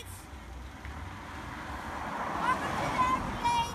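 A car passing on the highway, its road noise swelling to a peak about three seconds in and then fading, with wind rumbling on the microphone.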